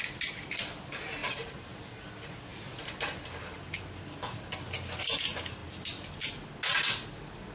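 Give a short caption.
Metal hand tools, a screwdriver and tweezers, clicking and scraping against ceramic processors and a steel hot plate as the solder-bonded metal caps are pried off the heated chips. The result is an irregular string of sharp clicks and clatters with a few short scraping stretches.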